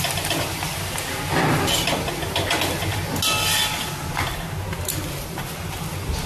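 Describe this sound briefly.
Metal spatula scraping and clicking against a tawa as it presses and turns a methi paratha frying in ghee. The scrapes come at irregular moments over a steady low background noise, a couple of them sharper with a brief metallic ring.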